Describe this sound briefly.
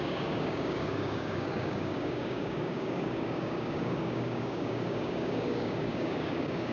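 Steady road noise of riding through city traffic on a motorbike: scooter and car engines running, with tyre and wind noise.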